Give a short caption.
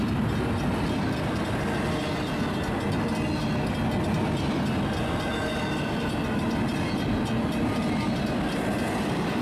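Freight train of empty well cars rolling past a grade crossing, the wheels clattering steadily over the rail joints.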